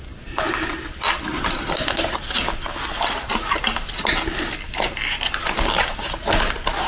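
Light, irregular clicks and scrapes of plastic parts being handled and pressed together: an alarm clock's display circuit board being seated in the slot and groove of its plastic housing. The clicks start about half a second in.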